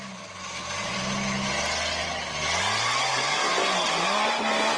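Off-road SUV's engine revving up and down under load as it crawls up a rock ledge. A harsher rushing noise builds from about halfway in.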